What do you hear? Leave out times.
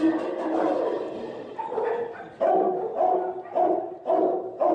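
Dogs in shelter kennels barking over and over in runs of quick barks.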